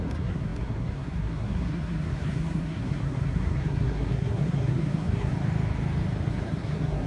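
Low, steady rumble of road traffic, swelling a little around the middle as a vehicle passes.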